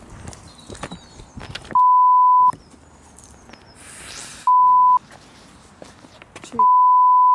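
Censor bleeps: a steady 1 kHz tone sounded four times, the first and third about three-quarters of a second long, the others about half a second, each blanking out the soundtrack beneath it. Between them there is quieter scuffling and knocking from the camera being handled.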